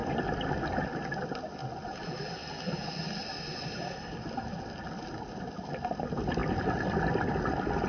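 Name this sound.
scuba regulator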